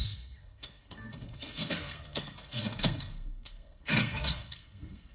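A man's voice giving the safety rules as unintelligible mouth noises, short bursts of hissing and grunting sounds in place of words, about one a second, trailing off near the end.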